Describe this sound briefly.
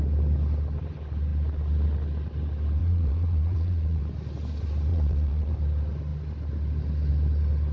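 Wind buffeting the microphone in uneven gusts, over the steady drone of a boat's engine and the wash of the water.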